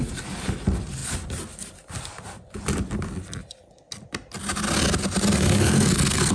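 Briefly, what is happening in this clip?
Cardboard shipping box being handled and opened: irregular rustling, scraping and knocks of cardboard.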